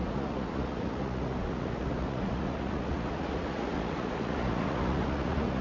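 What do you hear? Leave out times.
Sea surf washing onto the shore: a steady, continuous rush of waves.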